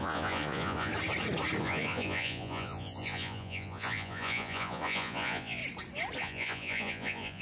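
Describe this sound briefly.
A troop of long-tailed macaques calling, with many short squeals and squawks overlapping.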